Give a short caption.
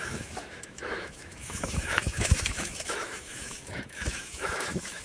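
Mountain bike riding down a dirt singletrack: the tyres rolling over dirt and roots and the bike rattling and knocking over rough ground, with rushing noise on the mounted camera's microphone.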